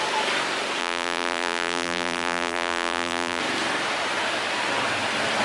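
Steady rushing of strong wind through tree foliage, an even hiss of leaves with no distinct calls.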